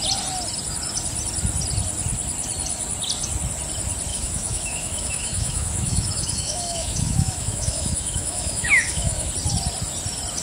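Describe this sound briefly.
Natural field ambience: a steady high insect drone.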